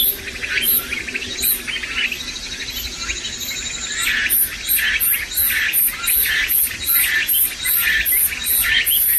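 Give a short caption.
Chinese hwamei nestlings calling.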